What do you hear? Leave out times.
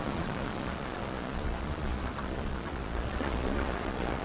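Thunderstorm: heavy rain falling steadily with thunder rumbling.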